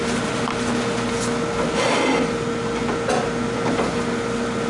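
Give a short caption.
Steady electrical hum.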